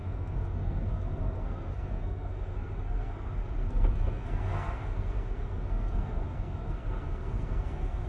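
Dodge Durango SUV running, a steady low rumble of engine and road noise.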